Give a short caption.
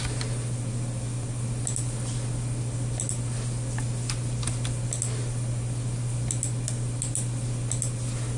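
Computer mouse clicking.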